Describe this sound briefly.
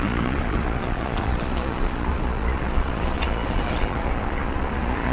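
City street traffic noise.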